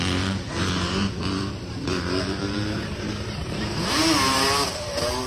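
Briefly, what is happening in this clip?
Quad bike engines running.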